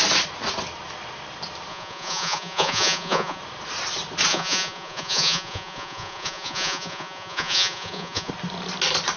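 Pencil scratching short marks on a plywood sheet, mixed with light taps and clicks as a metal marking ruler is set down and slid along the board. Faint, in short separate strokes with pauses between.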